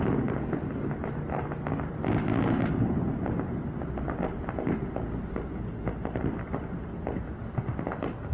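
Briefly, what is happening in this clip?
Fireworks display.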